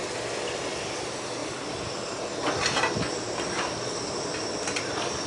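Mutton curry masala cooking in a metal kadhai, with a steady hiss just after a splash of water is added. A metal spatula scrapes the pan a few times around three seconds in and once near the end as the curry is stirred.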